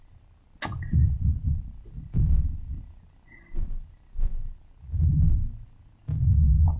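Soft tabletop handling noises from a brush mixing acrylic paint on a plastic palette. There is one sharp click about half a second in, then a series of dull low knocks and rubs.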